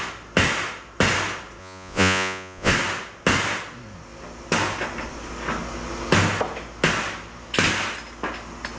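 Hammer blows on a piece of scrap metal to crack it open: about ten hard strikes at uneven intervals, each ringing briefly.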